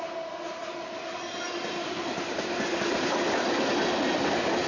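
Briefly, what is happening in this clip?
Norfolk Southern freight train's lead locomotive, an EMD SD70ACe, sounding its horn for a grade crossing.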